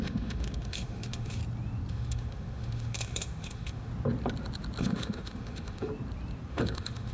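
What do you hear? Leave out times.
Irregular metallic clicks and clinks of hand tools working on a small model-airplane engine and its mount, over a steady low hum.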